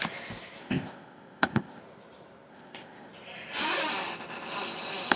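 Scattered clicks of a computer keyboard and mouse during code editing, ending in a quick run of clicks. A soft breathy rush of noise comes between them in the middle.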